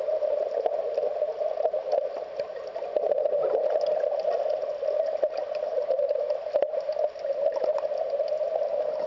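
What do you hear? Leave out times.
Steady, muffled underwater rushing noise picked up by a submerged camera, with a few faint clicks.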